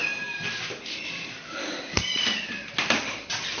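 Young kittens mewing faintly, a few short, thin, high-pitched mews that fall in pitch, with a couple of sharp clicks about two and three seconds in.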